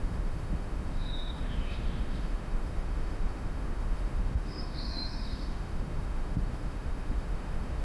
Soundscapes > Nature
Hermit Thrush as heard from inside tent at Silver Salmon Creek, Lake Clark National Park, Alaska
Bird, Alaska, Thrush